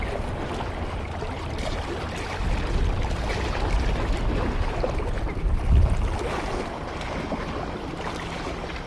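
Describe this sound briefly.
Wind buffeting the microphone over sea water washing against a breakwater: a steady rushing noise with low gusty thumps.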